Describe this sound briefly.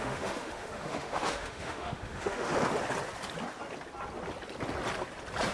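Wind buffeting the camcorder's microphone in irregular gusts, over small waves lapping in shallow sea water.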